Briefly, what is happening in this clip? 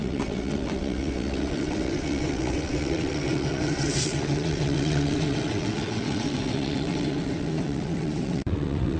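Illinois Central 8733 diesel-electric locomotive's engine running with a steady low rumble.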